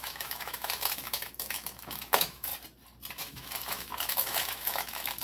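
Aluminium foil crinkling and crackling as baked oatmeal cookies are peeled off it, with a sharp click about two seconds in.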